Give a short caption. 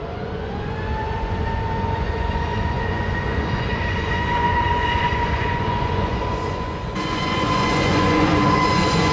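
Airbus A320neo's CFM LEAP-1A turbofans spooling up to takeoff thrust.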